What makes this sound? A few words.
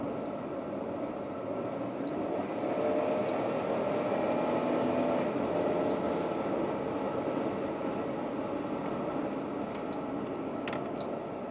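car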